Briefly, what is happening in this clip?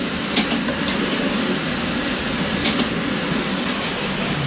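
Lely robotic milking box machinery running.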